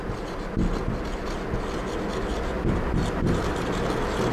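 Dry-erase marker writing on a whiteboard: faint rubbing strokes, with a few soft knocks of the marker against the board, one about a second in and three close together about three seconds in.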